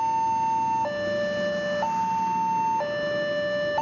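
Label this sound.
level crossing alarm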